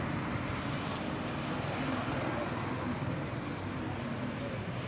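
Roadside street ambience: a steady rumble of traffic with faint voices underneath.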